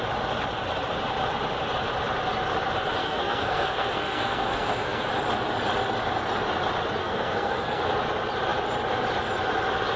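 Freightliner Cascadia semi truck's diesel engine idling steadily, a close, noisy rumble with a faint steady tone above it.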